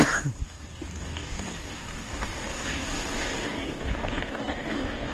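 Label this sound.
mountain bike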